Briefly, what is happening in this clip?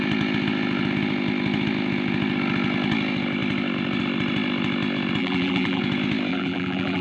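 Two-stroke chainsaw felling a standing tree, cutting into the base of the trunk.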